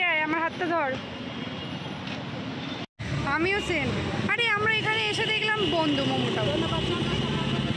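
A woman talking over busy street and traffic noise; the sound cuts out completely for a moment about three seconds in.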